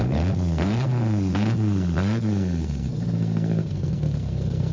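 Ford Anglia 105E's 1.6 crossflow engine on twin 40 Weber carburettors, revved in three quick blips and then settling into a steady idle.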